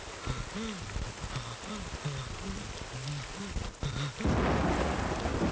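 Heavy rain pouring steadily while a man lets out short, repeated wailing cries. Near the end a loud thunderclap breaks in suddenly and rumbles on over the rain, the loudest sound here.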